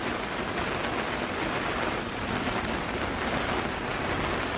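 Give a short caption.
Heavy rain falling on a sailing yacht's deck and cockpit: a steady, even hiss.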